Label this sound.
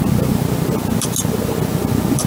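mouse click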